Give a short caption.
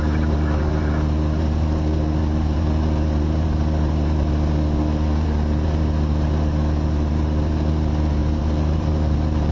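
Light aircraft's engine and propeller droning steadily in level cruise: an even, unchanging hum made of several steady low tones.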